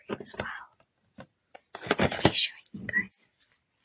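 A girl whispering close to the microphone in short phrases with pauses between them.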